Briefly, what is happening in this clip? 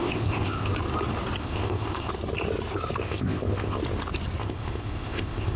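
Close-up chewing of a mouthful of rice and vegetables eaten by hand, with wet mouth and lip clicks throughout.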